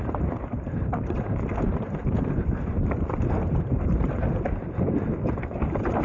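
Mountain bike rolling down a rough trail: a steady rumble from the tyres with frequent rattles and knocks from the bike as it hits roots and rocks.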